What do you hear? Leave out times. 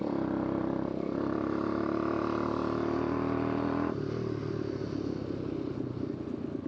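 HUMMER 125cc quad bike's engine running as it is ridden.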